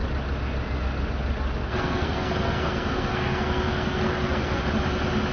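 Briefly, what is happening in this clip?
Steady low rumble of idling fire engines.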